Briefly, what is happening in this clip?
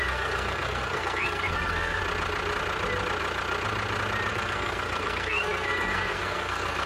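Tractor engine idling steadily.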